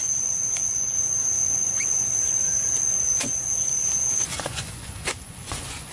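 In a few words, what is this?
insect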